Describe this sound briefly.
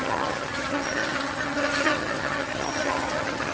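Insects buzzing steadily in a forest chorus.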